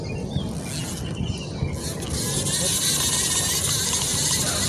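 Outdoor background noise beside a pond: a steady low rumble, joined about one and a half seconds in by a steady high hiss.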